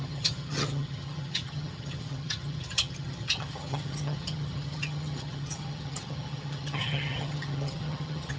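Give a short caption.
People eating rice and curry by hand from steel plates: many small scattered clicks and smacks of chewing and fingers working the food on the plates, over a steady low hum.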